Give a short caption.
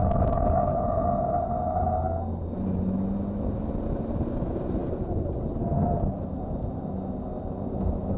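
Kia Sportage QL's engine heard from inside the cabin at racing pace: running hard at high revs.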